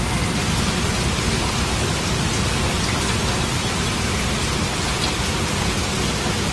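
Steady rain falling, an even hiss with a few faint drops ticking now and then.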